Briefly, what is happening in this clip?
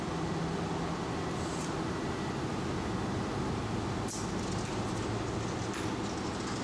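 Compressed air hissing in stop-start bursts from a tire inflator chuck on the valve stem as a tire is aired up, over a steady loud rush of background noise.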